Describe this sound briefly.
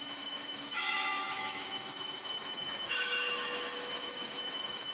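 Altar bells rung for the elevation of the chalice at the consecration: three pairs of struck, ringing chimes.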